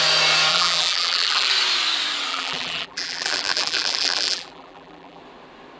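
Angle grinder grinding a weld on a sheet-steel rocker patch panel, then released and spinning down with a falling whine. About two and a half seconds in, a MIG welder crackles for about a second and a half as it lays a tack weld on the seam, then stops.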